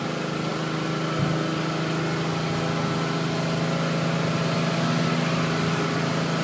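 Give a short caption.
An engine running steadily.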